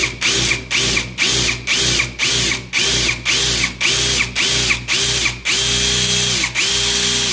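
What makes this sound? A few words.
drill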